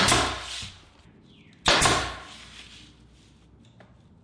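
Pneumatic nail gun firing twice, under two seconds apart, driving 1¼-inch nails through window casing into the jamb. Each shot is a sharp crack that trails off in a brief hiss.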